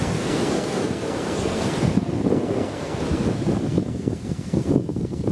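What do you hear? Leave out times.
Sea waves breaking and washing up a sandy beach, with wind buffeting the microphone.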